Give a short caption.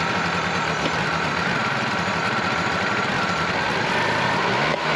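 Wood-Mizer LT40 sawmill engine running steadily.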